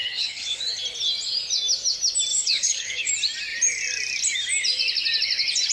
5H46 EN BORD DE SÈVRE, réveil merveilleux dans les Marais du Poitou. Les acteurs naturels sont Hyperactifs entre 2 averses en ce printemps souvent pluvieux!